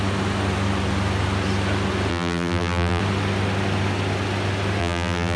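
Two box fans screwed together face to face, running as a mosquito trap: a steady motor hum under a continuous rush of air drawn through the screen.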